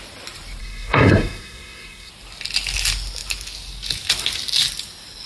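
A silicone rubber mould being peeled and pulled open off a freshly cured polyurethane resin cast, giving a run of faint, quick crackling and tearing sounds in the second half. There is one sharp thump about half a second in.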